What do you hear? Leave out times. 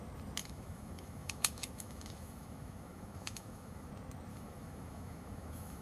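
Small fire of a burning dress and dry grass crackling.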